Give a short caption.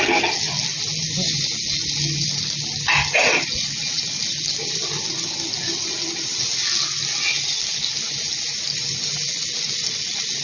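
Pointed gourd pieces frying in oil in a steel wok: a steady sizzling hiss, broken by scattered clinks and scrapes of a steel spatula against the pan, in short clusters.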